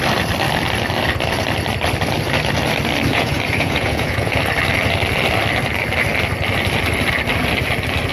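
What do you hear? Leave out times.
Child's bicycle with training wheels rolling and rattling over a paved road: a dense run of small clicks and clatter.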